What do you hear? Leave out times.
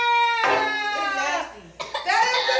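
High-pitched wailing and shrieking voices in long held cries.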